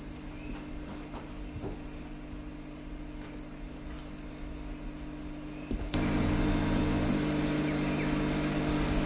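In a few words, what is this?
cricket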